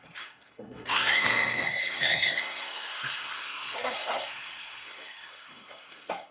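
Corded electric drill driving a screw through fibre-cement board into a metal stud. The motor starts suddenly about half a second in, whines at a steady pitch for about a second and a half, then is released and its whine falls away over several seconds as it coasts down. A sharp click at the start and a couple of knocks later.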